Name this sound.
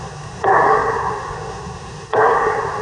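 struck tone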